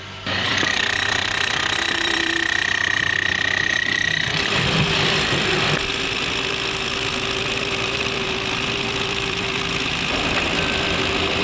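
Steady machine running noise with a constant whine. Its pitch and level change abruptly a few times.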